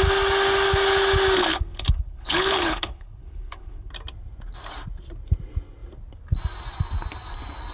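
Power drill with a 13 mm socket spinning bolts down into a cylinder head. It winds up, runs steadily for about a second and a half and stops, gives a short blip, then runs more quietly again near the end.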